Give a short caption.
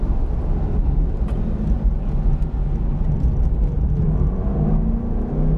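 Chevrolet Corvette C5 Z06's LS6 V8 pulling hard on track, heard inside the cabin.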